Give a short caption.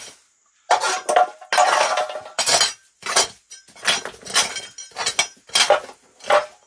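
Small metal hand shovel digging into stony, gravelly ground: a long run of sharp clinks and scrapes as the blade strikes stones and gravel.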